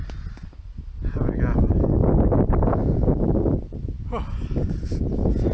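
Wind buffeting a phone microphone high in an exposed treetop lookout: a loud, low, rough rumble that eases about half a second in, then swells and stays strong, with brief voices partly buried under it.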